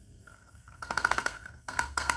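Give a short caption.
Small plastic toy kitchen pieces clicking and clattering as they are picked up and handled, in several quick runs of clicks.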